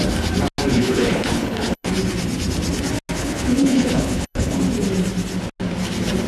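Colored pencil rubbing and scratching on paper as a drawing is colored in. The sound cuts out briefly about every second and a quarter.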